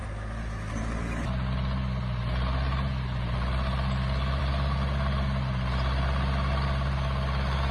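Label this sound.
bulldozer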